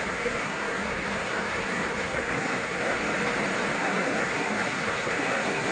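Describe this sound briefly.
Heavy rain pouring down onto flooded pavement and puddles, a steady hiss that grows gradually louder over the stretch.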